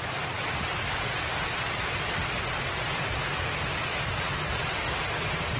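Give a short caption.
Water sheeting down the tall ribbed wall of the Hines Waterwall fountain and splashing into its basin: a steady, even rush.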